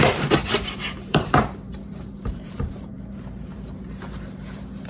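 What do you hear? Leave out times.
Chef's knife chopping through the base of a cooked corn cob onto a wooden cutting board.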